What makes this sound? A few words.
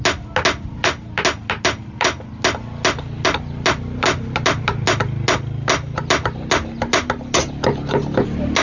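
knife chopping wood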